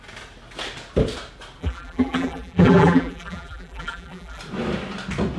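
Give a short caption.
Large wooden screen frame made of painted 2x4 being flipped over on a plywood workbench: a few knocks and scrapes of wood on wood.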